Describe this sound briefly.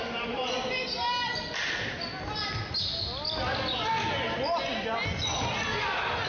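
A basketball dribbled on a hardwood gym floor, with players' and spectators' voices echoing around the large hall.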